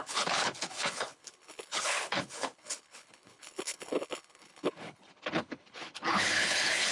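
Thin MDF template sheets sliding and knocking on a birch plywood board, in a few short scrapes and taps. About six seconds in, a Festool track saw starts cutting through the birch plywood along its guide rail, running steadily with a low hum.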